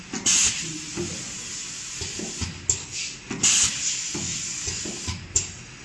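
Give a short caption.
Pneumatic cylinders of a semi-automatic flag-folding cable labeler cycling.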